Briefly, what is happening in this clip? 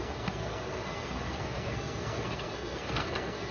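Running noise of a Thunderbird limited express electric train heard inside the carriage, played back sped up about five and a half times: a steady rushing hiss crowded with rapid clicks of the wheels over the rails.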